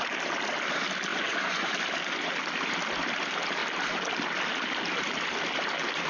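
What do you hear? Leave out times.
Small mountain stream running steadily over a shallow riffle, an even rushing burble of water, with a few short sharp clicks now and then.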